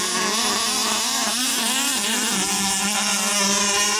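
Two HPI Baja buggies' 29–30cc two-stroke petrol engines running at high revs, a loud buzzing whose pitch wavers up and down as the throttles are worked.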